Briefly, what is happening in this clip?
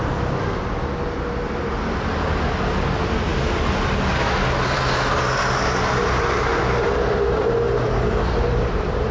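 Road traffic going by: motorbikes and cars passing close, the noise swelling as each one goes past.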